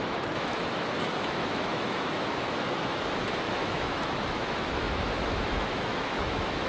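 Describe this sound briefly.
Steady rush of flowing water from a rocky river running over rapids.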